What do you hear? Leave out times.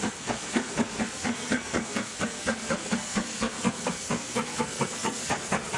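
LMS Black Five steam locomotive 45428 working a train, its exhaust chuffing in a steady rhythm over a constant hiss of steam.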